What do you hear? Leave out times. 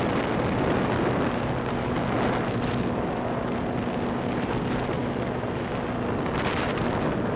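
Powered paraglider's backpack engine and propeller running steadily in flight, a constant droning hum, with wind buffeting the microphone in a few brief gusts.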